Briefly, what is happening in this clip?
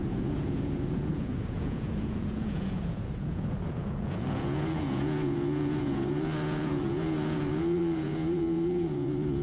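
Off-road racing buggy's engine, heard from on board at racing speed, its pitch rising and falling as the throttle is worked, over a steady rush of wind and track noise.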